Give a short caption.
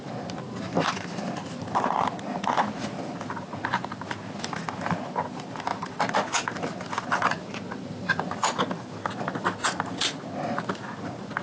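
Irregular sharp plastic clicks and snaps as a Dell laptop battery's plastic case is pried apart at its seam, its snap-fit clips releasing one at a time, with rubbing and handling of the plastic between.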